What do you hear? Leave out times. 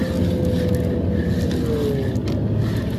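Boat engine running steadily in a low drone.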